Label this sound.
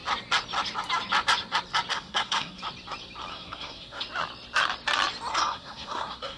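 stork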